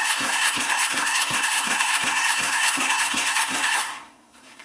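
Honda CB550 inline-four engine cranked over by its electric starter for a cold, dry compression test: a steady starter whir with a pulse about three times a second as the cylinders come up on compression. It stops about four seconds in, followed by a single sharp click near the end. The test reads a low 95 psi against the 170 psi the manual calls for.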